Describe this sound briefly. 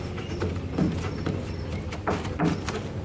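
Dry carbon fiber cloth handled and pressed onto a 3D printed body panel with gloved hands: scattered rustles and a few short, sharp taps.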